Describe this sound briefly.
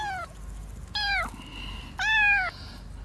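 Kitten meowing repeatedly.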